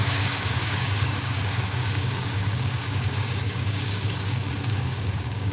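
Dosa batter sizzling on a hot oiled tawa as a steel ladle spreads it, over a steady low hum.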